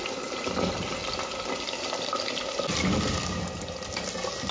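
Cubed potatoes sizzling as they fry in hot oil in a clay pot, stirred with a wooden spatula that clicks against the pot, with a sharp knock near the end.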